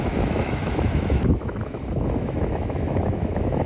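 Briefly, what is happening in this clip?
Heavy shorebreak surf breaking and washing up the beach, with wind rumbling on a phone microphone.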